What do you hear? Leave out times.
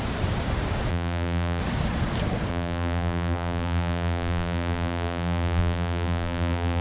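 Steady rushing of creek water flowing past.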